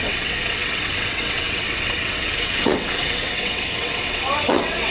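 Supermarket indoor ambience: a steady low hum and hiss, with faint voices of other people and two short, louder sounds, one about three seconds in and one near five seconds.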